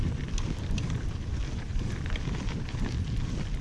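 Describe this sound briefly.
Mountain bike rolling along a dirt and gravel road, with wind rushing over the microphone as a steady low rumble and scattered sharp clicks and rattles from the tyres and bike.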